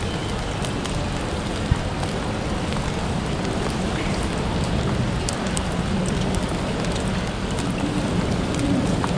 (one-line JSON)
{"title": "Quayside, Newcastle upon Tyne, United Kingdom - Quayside, Ouseburn", "date": "2019-10-13 15:39:00", "description": "Walking Festival of Sound\n13 October 2019\nPigeons under neath bridge, next to ouseburn river.", "latitude": "54.97", "longitude": "-1.59", "altitude": "9", "timezone": "Europe/London"}